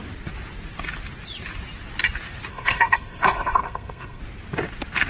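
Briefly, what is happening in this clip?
Footsteps crunching on dry dirt ground strewn with pine needles: a run of uneven steps.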